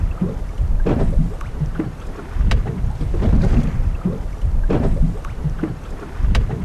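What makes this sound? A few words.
boat hull waves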